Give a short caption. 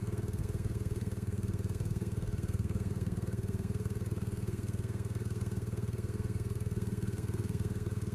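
1975 Case 224 garden tractor engine running at a steady speed, driving the hydraulic pump of a homemade log splitter.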